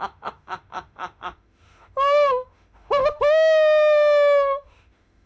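A woman laughing hard in quick, even ha-ha pulses, about four a second. Then come two loud, high-pitched cries, the second one long and held, about three and a half seconds in.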